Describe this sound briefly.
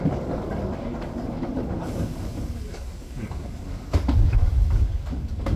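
Tobu 8000-series electric train running, heard from inside the front car.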